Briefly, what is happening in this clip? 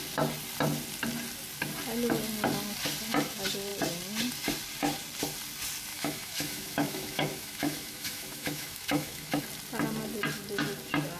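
Wooden spatula scraping and knocking against a metal pan.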